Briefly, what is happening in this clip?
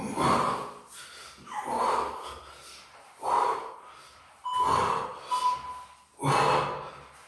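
A man breathing hard while doing crunches.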